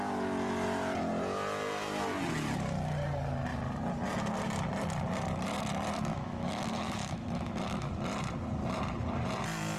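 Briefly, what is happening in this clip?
Off-road engines of side-by-side UTVs and ATVs revving up and down again and again as they spin in loose sand.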